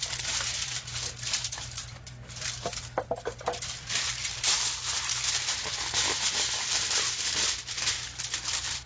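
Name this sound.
aluminum foil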